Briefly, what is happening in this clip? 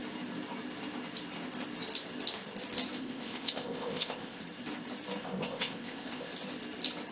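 A thin stream from a bathtub spout runs steadily into the tub, hissing. Many short, irregular wet clicks and splashes come over it as a cat laps at the falling water.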